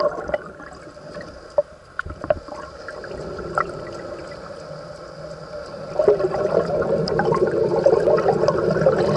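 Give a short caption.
Muffled underwater sound picked up by a submerged camera: water gurgling in several long surges, over a faint steady hum.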